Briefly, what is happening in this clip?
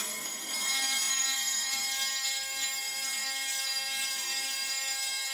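AC TIG welding arc buzzing steadily as a bead is laid along a hairline crack in an aluminium boat hull.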